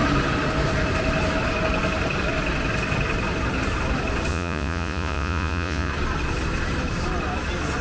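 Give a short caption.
Street ambience: a steady hum of vehicle engines and traffic, with people's voices in the background.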